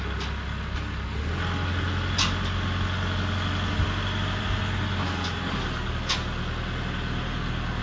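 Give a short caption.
Kubota M5660SU tractor's diesel engine running steadily as it drives across the field with its loader forks raised, with a few sharp knocks and clanks along the way.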